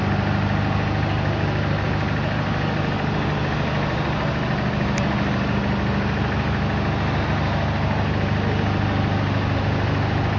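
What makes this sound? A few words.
truck engine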